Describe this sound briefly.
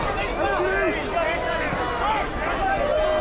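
Scattered shouts and calls from players and coaches on a soccer pitch, over the chatter of a small stadium crowd.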